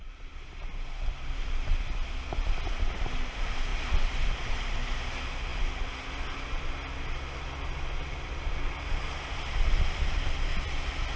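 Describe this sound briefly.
Off-road 4x4 jeep driving through shallow water and wet volcanic sand: a steady rush of tyre spray and wind buffeting the outside-mounted camera over a low engine rumble.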